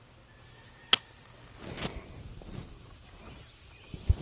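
Two sharp clicks about a second and a half apart: pistol triggers snapping in dry fire on an unloaded gun. Near the end there is a soft low thump.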